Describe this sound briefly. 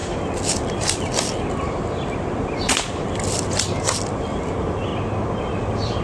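Spring-powered plastic airsoft pump shotgun being fired and re-cocked.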